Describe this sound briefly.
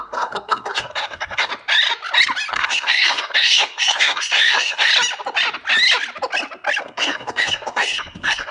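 Chukar partridge calling, a continuous run of quick, repeated chuck notes.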